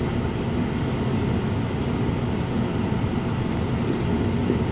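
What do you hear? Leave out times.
Steady low rumbling noise throughout.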